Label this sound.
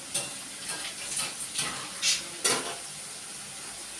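kitchen utensils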